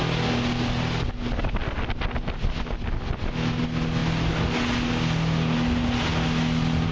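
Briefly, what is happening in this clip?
Twin outboard motors running the boat at speed, a steady engine drone over the rush of wake water.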